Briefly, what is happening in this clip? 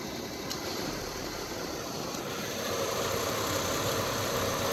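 Porsche Boxster S climate-control blower fan running steadily in the cabin over the flat-six engine idling.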